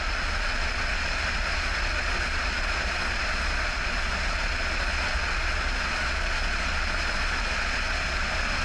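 Steady rushing wind noise from airflow over a camera mounted on the tail of a motor glider in flight, with a low rumble that eases slightly about a third of half a second in.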